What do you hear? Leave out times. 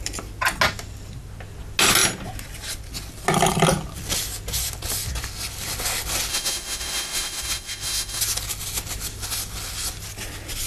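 Sparse small clicks and taps of phone parts and tools being handled on a silicone repair mat over faint background hiss.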